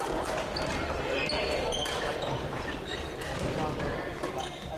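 Badminton rackets striking shuttlecocks, a string of sharp smacks at irregular intervals from several courts, echoing in a large sports hall, with brief sneaker squeaks on the wooden floor.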